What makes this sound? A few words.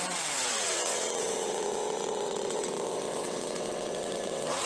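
chainsaw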